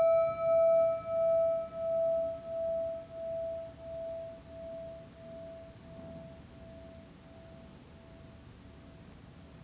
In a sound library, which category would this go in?
Sound effects > Objects / House appliances